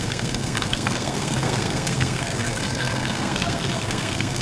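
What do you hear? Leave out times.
Panko-breaded goat cheese logs deep-frying in a saucepan of hot oil: a steady sizzle with fine crackling.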